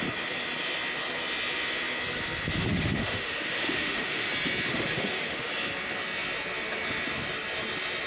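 Soviet L-class steam locomotive at rest or barely moving: a steady hiss and rumble with a faint, constant high whine. A brief, louder low rumble comes about two and a half seconds in.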